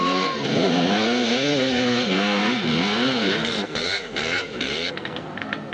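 Motocross motorcycle engine revving up and down repeatedly as the rider works the throttle, its pitch swinging every half second or so. About three and a half seconds in, the bike passes close by and the engine sound drops away, broken by short crackles.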